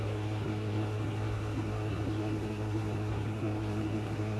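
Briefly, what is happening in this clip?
John Deere 5310 tractor's three-cylinder diesel engine running steadily under load, driving a rotavator that mulches banana leaves into the soil. It holds an even, unchanging hum throughout.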